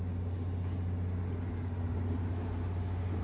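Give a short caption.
Diesel engine of New Haven-liveried locomotive No. 2011 running with a steady low drone as it moves a passenger train slowly past, with the rumble of the rolling cars.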